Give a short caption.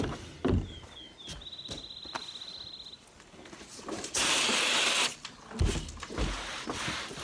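Handling knocks and thumps on the processing table.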